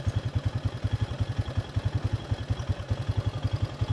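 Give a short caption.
Honda Foreman Rubicon 500 four-wheeler's single-cylinder four-stroke engine idling with a steady, rapid low putter.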